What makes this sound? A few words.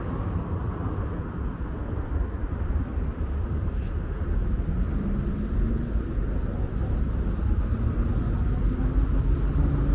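traffic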